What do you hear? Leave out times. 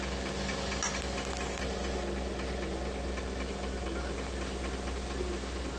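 Steady low background hum with a few light clicks.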